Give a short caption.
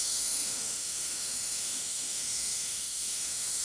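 DeVilbiss Tekna compressed-air spray gun spraying UV primer. After a short quiet start.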